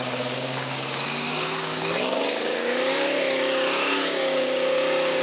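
Range Rover Classic's V8 engine revving up from about one and a half seconds in and then held at steady high revs as it drives off up a muddy track.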